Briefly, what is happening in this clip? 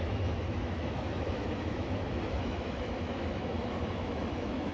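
Electric trains running past on elevated track, led by a JR Kyushu 883 series Sonic limited express, with a steady rumble of wheels on rail.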